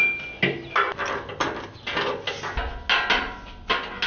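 Steel synchronizing cable being fed through a steel two-post lift column and carriage, clinking and rattling against the metal: an irregular string of sharp metallic clanks, several ringing briefly.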